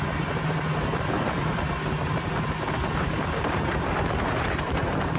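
Speedboat's outboard engine running at speed, a steady low drone under heavy wind rushing across the microphone, growing a little louder near the end.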